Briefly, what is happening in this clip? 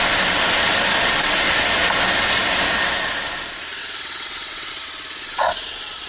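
Honda XR250 single-cylinder motorcycle running while riding, its engine buried in dense wind and road noise.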